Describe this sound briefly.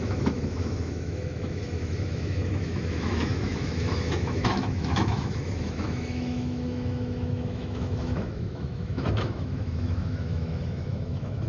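Heavy excavator's diesel engine running steadily under load during grading work, with occasional sharp metallic clanks.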